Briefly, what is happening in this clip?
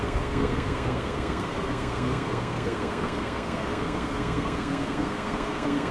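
Steady background hum and hiss of a fan or air-conditioner kind, with a faint steady tone, unchanging throughout.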